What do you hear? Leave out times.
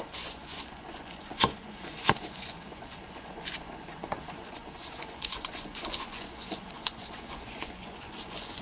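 Chef's knife slicing a green onion stalk into thin shreds on a wooden cutting board. It starts with scattered light cuts.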